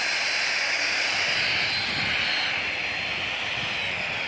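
High-speed electric rotary polisher, around 6,000 RPM, running a buffing wheel against aluminum Airstream letters in the cut-and-color stage: a steady high whine with hiss, its pitch sagging slightly near the end.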